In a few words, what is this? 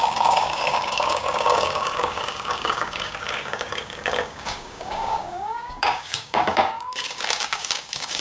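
pouring water, wrapper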